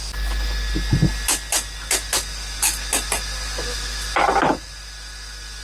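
Sharp knocks of a hand tool striking bamboo as a woven bamboo wall is worked, about eight hits over two seconds, then a brief clatter of bamboo strips.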